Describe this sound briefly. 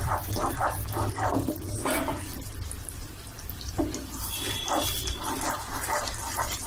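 Thick sugar syrup bubbling at a boil in a pan as it starts to turn to caramel, with a wooden spatula stirring and scraping through it. A few sharper knocks of the spatula against the pan stand out. Faint.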